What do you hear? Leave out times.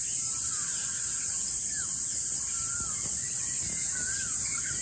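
Dawn chorus: many scattered bird chirps and short swooping whistles over a steady high-pitched insect drone, with a low rumble underneath.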